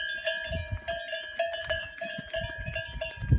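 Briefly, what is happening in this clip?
Cattle bells clanking continuously and irregularly as the cattle walk, their metallic ring holding on steadily.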